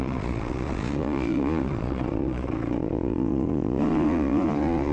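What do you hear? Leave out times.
Motocross bike engine being ridden hard.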